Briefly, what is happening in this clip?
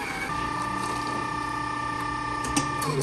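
Self-service automatic coffee machine running as it dispenses coffee into a paper cup: a whirring motor noise.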